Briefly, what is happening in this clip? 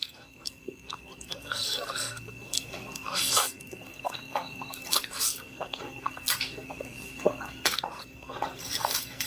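Close-miked chewing and wet mouth sounds of someone eating instant noodles by hand, with irregular smacks and clicks and now and then a crisper bite.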